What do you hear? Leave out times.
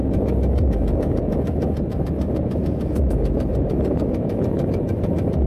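Yamaha FZS V3 motorcycle's 149 cc single-cylinder engine running at a steady highway cruise, mixed with a loud, steady rush of wind on the microphone and irregular low wind buffeting.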